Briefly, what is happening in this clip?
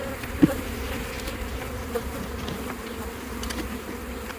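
Honeybees buzzing around an opened hive, a steady hum.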